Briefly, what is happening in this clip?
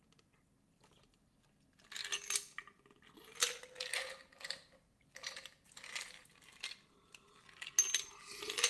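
Ice cubes clinking against the sides of a glass jar as an iced drink is drunk from it and the jar is handled, in three spells of clinking.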